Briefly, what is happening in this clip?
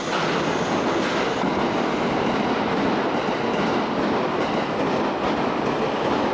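JR East E217-series Yokosuka Line electric train running along the platform: wheel-on-rail rumble and rattle.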